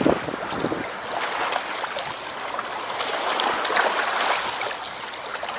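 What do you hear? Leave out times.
Choppy lake water lapping at the bank, with wind buffeting the microphone and a few light clicks.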